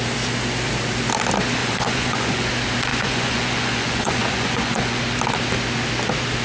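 Irregular sharp clicks and taps of hands handling a camera, starting about a second in, over a steady hiss with a faint low hum.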